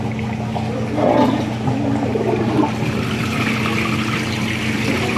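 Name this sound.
water flow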